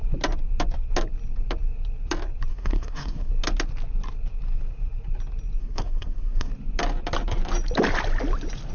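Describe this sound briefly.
Irregular clicks, knocks and light rattles of a freshly caught pike being grabbed by hand and unhooked in the boat.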